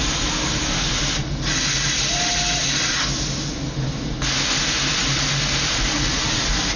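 Compressed air hissing inside a Hermle C400 machining centre during a tool change, over the machine's steady hum. The hiss cuts out briefly twice and stops near the end.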